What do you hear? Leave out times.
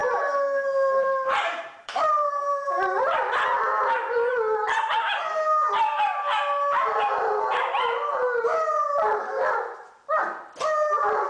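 A large dog howling in long notes that slide slowly downward in pitch, overlapping one another, with many short sharp barks and yips mixed in throughout.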